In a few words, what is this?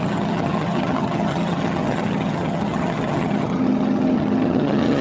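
truck engine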